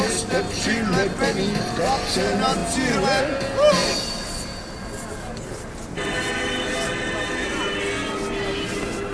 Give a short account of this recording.
A wonderful old guy busking in Prague.